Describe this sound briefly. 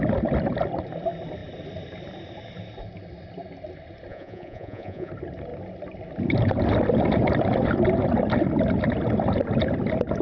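A scuba diver breathing through a regulator underwater.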